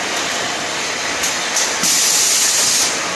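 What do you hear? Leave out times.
Automatic bottle filling and capping line running: the conveyor and machinery make a steady mechanical din, broken by short bursts of hiss.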